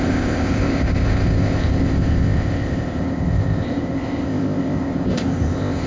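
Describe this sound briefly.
School bus engines running in a bus yard.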